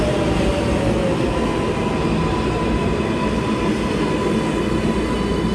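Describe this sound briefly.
R188 subway train on the New York 7 line pulling into the station and slowing: a steady rumble of wheels on rail.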